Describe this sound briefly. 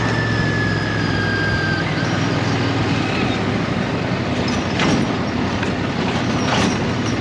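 Road traffic heard from a motorcycle ride: an engine running steadily with heavy vehicles such as trucks around, and high squealing tones that slide slowly down in pitch.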